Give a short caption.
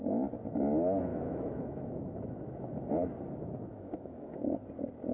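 KTM 250 EXC two-stroke enduro motorcycle engine revving up and down as it is ridden over rough dirt trail. The pitch repeatedly climbs and drops with the throttle.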